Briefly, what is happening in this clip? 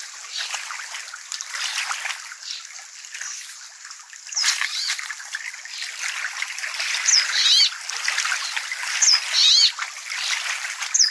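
Small waves lapping and trickling against the lakeshore, with scattered short, high bird chirps over it.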